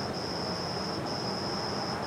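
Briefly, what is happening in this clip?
A cricket chirping on and on in an even, high-pitched pulse, over a faint night-time background hiss.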